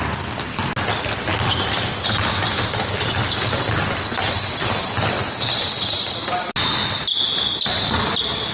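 Basketballs bouncing on a hardwood court in a large hall, with indistinct voices. From about six and a half seconds in, sneakers squeak sharply and repeatedly on the floor.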